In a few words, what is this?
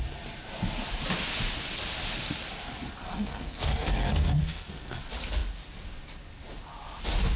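animal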